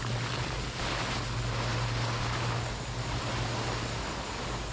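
A large plastic tarp being dragged off bare soil and across grass, with a rustling, scraping noise that swells between about a half and two and a half seconds in. A steady low rumble runs underneath.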